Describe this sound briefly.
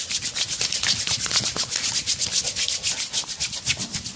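Hands rubbing and scratching briskly through hair and over the scalp in a head massage.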